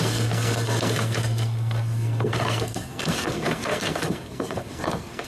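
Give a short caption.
Speaker wire being pulled and tucked along plastic door-sill trim: an irregular run of clicks, taps and rustles of wire and fingers against plastic.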